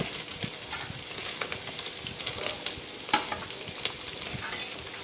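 Sliced meat sizzling on a wire grill rack over glowing charcoal, a steady hiss with frequent small crackles and pops as fat cooks.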